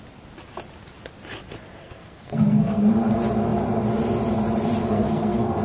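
Front-loading washing machine during its wash: the drum rests quietly with a few faint clicks, then about two and a half seconds in the drum motor starts and hums steadily as it tumbles the laundry.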